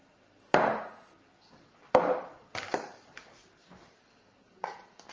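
A series of hard knocks and clinks of tableware on a granite worktop, each ringing off briefly, as a pint glass of beer is set down beside a ceramic plate.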